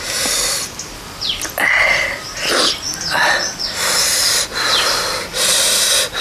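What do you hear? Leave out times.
A man's wheezing, hissing breaths through the mouth from the burning heat of raw onion with chili sauce.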